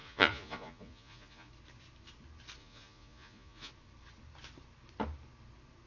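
Cards being handled on a table: a sharp tap about half a second in, scattered faint ticks and rustles, and another knock about five seconds in.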